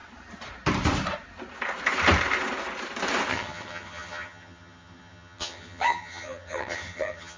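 Paper microwave popcorn bag rustling and crinkling as popped popcorn is shaken out of it into a bowl, loudest in the first half. Brief voice sounds near the end.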